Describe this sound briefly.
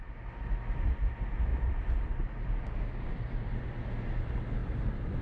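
Car driving along a road: steady engine and tyre noise with a low hum.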